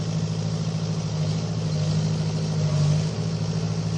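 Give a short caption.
Atek 4321B wheeled excavator's diesel engine running hard, its pitch rising and falling several times as it revs under load.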